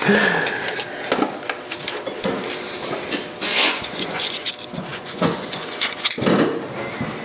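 Thin brass shim stock crinkling and scraping as it is worked by hand around the inside of a lathe's bearing bore, in irregular clicks and rustles.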